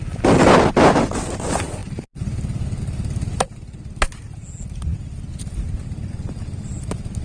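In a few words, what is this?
digging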